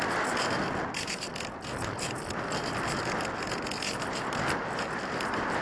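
Wind rushing over the microphone of an onboard action camera on an unpowered discus-launch glider in flight, loud and swelling and easing as it banks, with a rapid high rattle over it.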